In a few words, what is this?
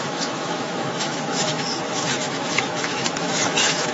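paper rustling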